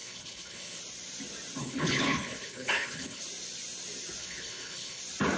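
Close-up eating sounds: chewing of crisp romaine salad, with a louder crunch about one and a half seconds in, then a metal fork clicking sharply twice near the end as it stabs into the salad on a foil-lined tray.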